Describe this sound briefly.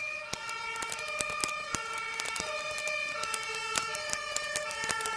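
Burning garden shed crackling and popping in many sharp cracks.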